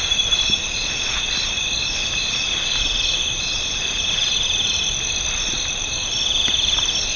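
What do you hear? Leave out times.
Night-time insect chorus: several steady high-pitched trills layered at different pitches, one of them swelling and fading in slow pulses.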